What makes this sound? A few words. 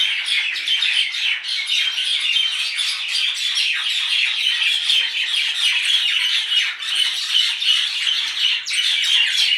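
birds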